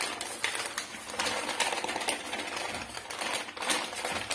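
A plastic packet of dry white cement crinkling and rustling in a hand as it is squeezed and scraped along a marble floor joint, a dense crackling rustle throughout.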